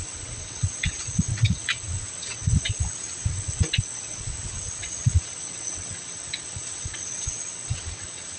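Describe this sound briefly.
A steady, high-pitched chorus of insects trilling on two pitches.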